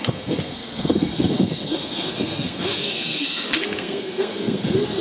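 A toddler making a wavering 'vroom' engine noise with his voice while pushing a die-cast toy car across a granite floor. A few sharp clicks of the toy car on the stone come through, the loudest about three and a half seconds in.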